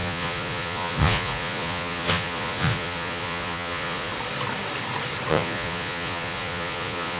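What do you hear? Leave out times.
Scattered clinks and knocks of an aluminium saucepan and a spatula against a wire-mesh strainer as thick béchamel sauce is poured and worked through it.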